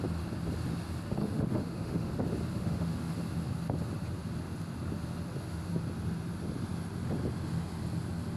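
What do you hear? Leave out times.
Passenger ferry underway: the steady low drone of its engine under the rushing wash of its wake, with wind buffeting the microphone.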